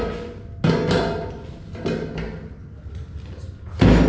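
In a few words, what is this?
cooking pot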